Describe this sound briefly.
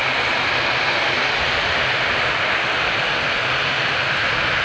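Airbus A220's twin Pratt & Whitney PW1500G geared turbofan engines running with a steady howl.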